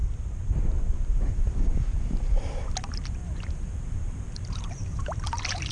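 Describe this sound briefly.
Pond water splashing and sloshing as a small bass is lowered into it by hand and released.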